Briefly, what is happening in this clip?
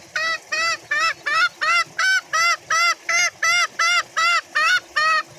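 Green junglefowl giving its 'ngekek' call.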